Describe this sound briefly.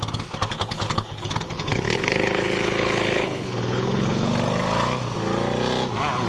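Ural sidecar motorcycle's flat-twin engine, first running at low revs with a clear, even beat.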